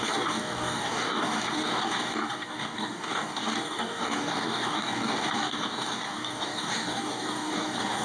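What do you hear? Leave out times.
Skid-steer loader engine running steadily, driving a hydraulic post-hole auger.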